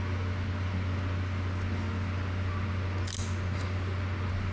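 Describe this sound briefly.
Steady low hum and hiss of a fan-like room noise.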